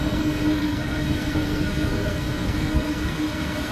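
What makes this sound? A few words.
freight train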